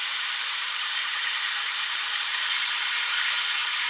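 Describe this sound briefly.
Shopsmith bandsaw running and cutting a board lengthwise in a thin resaw along the fence.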